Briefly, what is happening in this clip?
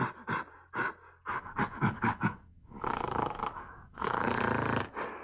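A short pitched growl.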